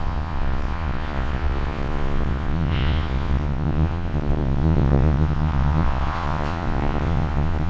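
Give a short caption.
Diesel engine and road noise of a DAF heavy recovery truck driving slowly while towing a loaded 26-tonne lorry suspended on its boom, a steady low drone that rises and falls a little in pitch. A few sharp clicks come through now and then.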